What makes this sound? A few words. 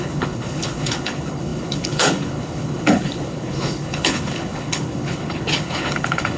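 classroom desk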